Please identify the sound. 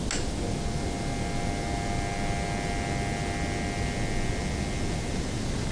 Sound effects > Objects / House appliances
kettle-water-boiling
The sound of water heating and bubbling inside an electric kettle. Recorded with Zoom H6 and SGH-6 Shotgun mic capsule.
boiling, bubbling, kettle, kitchen, water